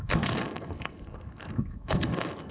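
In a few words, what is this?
shotgun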